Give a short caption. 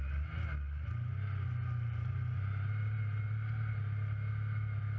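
Yamaha YXZ1000R side-by-side's three-cylinder engine running hard through mud, its pitch repeatedly rising and falling with throttle and gear changes.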